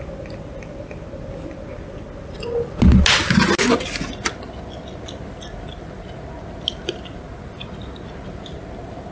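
A plastic boat-shaped sushi platter is set down onto a tray with a short clatter and knock about three seconds in. The rest is faint small clicks over a low steady hum.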